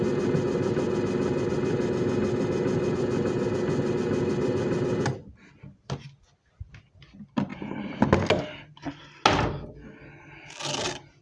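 JFJ Easy Pro disc repair machine's motor running with a steady hum, cutting off suddenly about five seconds in as its timed cycle ends. A few knocks and clunks follow as the machine's lid is opened.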